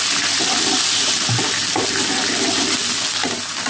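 Hot oil in a wok sizzling steadily with a splash of water just added to the frying garlic, shallots and galangal, while a wooden spatula stirs and scrapes across the pan a few times.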